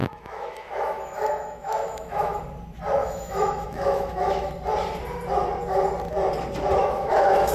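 Dog barking over and over, about two barks a second, muffled behind a closed door, with a couple of sharp clicks near the start.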